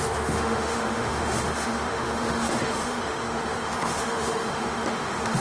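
Small clicks and handling noise of stripped copper wires being twisted into a plastic wire nut, over a steady low hum.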